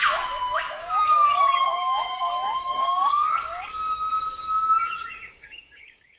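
Bird-like chirping: rapid, evenly repeated high chirps about four a second over lower chirps and a long whistle-like tone that glides down and back up. It fades out near the end.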